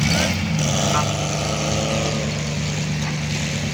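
Off-road vehicle engine running at a steady low pitch close by, with a second engine sound rising over it for a second or two about a second in.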